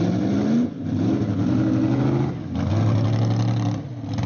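Chevy mega truck's engine revving three times as it works through the mud, the pitch climbing with each push of the throttle and dropping sharply when it is let off.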